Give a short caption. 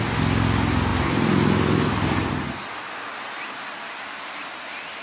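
Outdoor ambience.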